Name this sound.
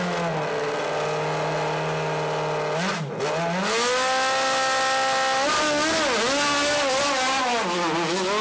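race car engine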